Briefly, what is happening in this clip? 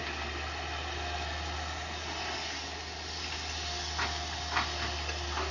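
CAT 320D hydraulic excavator's diesel engine running steadily as the machine works.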